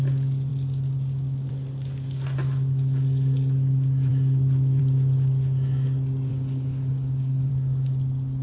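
A steady low hum with a couple of faint higher overtones, unchanged throughout. Faint clicks of gloved hands handling a fuel-line fitting on an outboard engine come just after the start and about two seconds in.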